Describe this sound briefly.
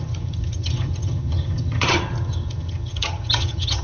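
Baby red squirrels nibbling food and scrabbling about on fleece bedding in a wire cage.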